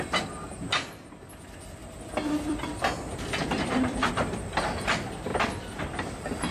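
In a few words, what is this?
railcar wheels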